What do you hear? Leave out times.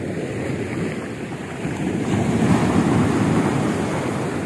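Ocean waves breaking and washing up a sandy beach.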